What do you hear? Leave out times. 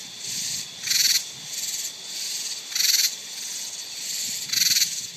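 A chorus of katydids calling.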